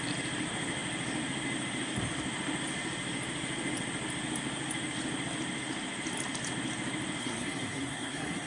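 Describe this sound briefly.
Water poured in a steady stream into an iron kadhai of fried ground-corn paste while a metal spatula stirs it, over a constant mechanical hum.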